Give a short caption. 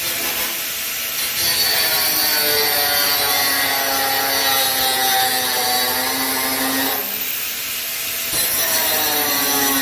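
Electric angle grinder cutting into a hollow steel roof beam with an abrasive disc: a loud, steady whine over a grinding hiss, the motor's pitch sagging as the disc bites into the metal.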